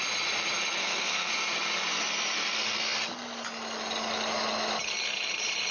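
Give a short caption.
Angle grinder with a thin cut-off disc cutting through a metal rod.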